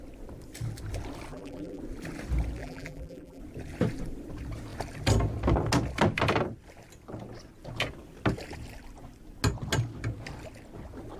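Water lapping and slapping against the hull of a small boat, with a rapid run of sharp splashes and slaps about four to six seconds in and a few single slaps after that.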